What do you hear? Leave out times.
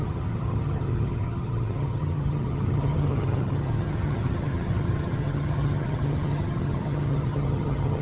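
Single-engine light aircraft's piston engine and propeller, heard from inside the cabin, running as a steady drone through the takeoff roll and climb-out.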